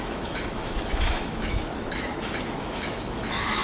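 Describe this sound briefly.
Forks and spoons tapping and scraping on ceramic plates during a meal.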